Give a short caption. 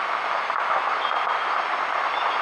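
Night-time tropical forest insect chorus: a loud, steady, high-pitched trill.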